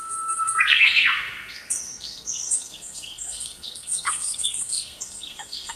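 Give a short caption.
Birds chirping and calling with many short, quick notes.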